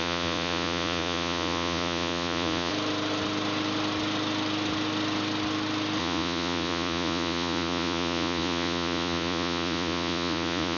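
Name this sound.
lawn mower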